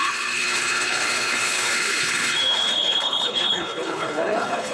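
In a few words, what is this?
buzzer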